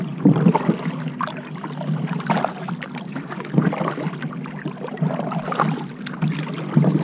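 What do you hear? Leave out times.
Double-bladed kayak paddle stroking on alternate sides: blades dipping and splashing in the water with drips running off, with a few sharper knocks among the strokes.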